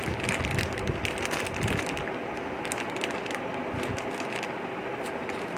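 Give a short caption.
Plastic packaging crinkling and rustling as wrapped speakers and a bagged cable are handled, coming in two spells of crackle, with a soft bump late on. A faint steady hum lies underneath.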